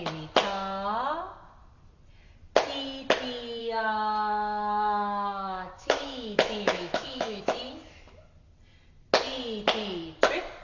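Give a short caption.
A woman chanting rhythm syllables (ta, ti-ti) in time with claps, sounding out a written rhythm note by note.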